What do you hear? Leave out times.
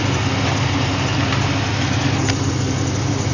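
Chevrolet Silverado's 4.3-litre V6 idling steadily and evenly, heard from the engine bay. The misfires on cylinders 1 and 2 are cured by a new distributor cap and rotor, so it runs smooth. A faint steady high whine sits over it.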